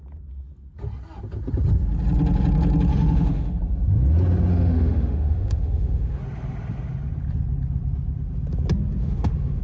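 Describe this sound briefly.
A few clicks from the car door.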